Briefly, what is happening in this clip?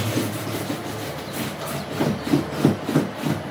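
A cloth in a rubber-gloved hand scrubbing a leather sofa with cream cleaner: continuous back-and-forth rubbing strokes, uneven in loudness.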